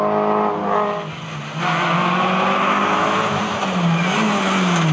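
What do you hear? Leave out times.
Rally car engines, Renault Clios among them, at high revs, the note climbing and dropping back at each gear change.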